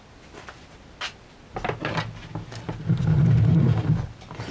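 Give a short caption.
Handling noise from an inspection camera's semi-rigid cable and plastic handle being moved about on a wooden workbench.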